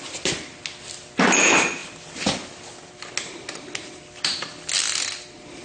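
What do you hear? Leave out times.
Metal tools and hardware clinking and knocking as they are handled.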